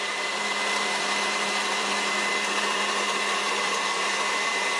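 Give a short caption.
KitchenAid stand mixer running steadily at its one speed, its wire whisk beating egg whites with sugar toward stiff peaks in a stainless steel bowl. An even motor whir with a steady high whine throughout.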